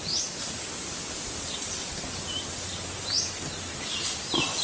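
Outdoor background hiss with a few short, high bird chirps sliding down in pitch, about half a second in, again around three and a half seconds, and several more near the end.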